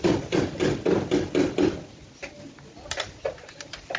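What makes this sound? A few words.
metal bracket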